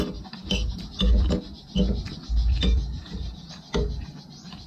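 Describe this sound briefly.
Metal spoon and fork clinking and scraping against a ceramic plate of rice, in irregular strokes.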